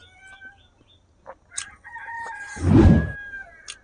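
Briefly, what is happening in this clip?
Chickens calling.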